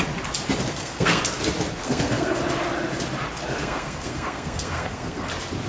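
A horse's hooves striking the arena footing in an irregular run of soft beats, with a brief pitched sound about two seconds in.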